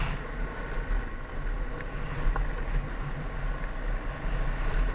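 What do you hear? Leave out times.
Motorcycle engine running at road speed under heavy wind noise on the microphone.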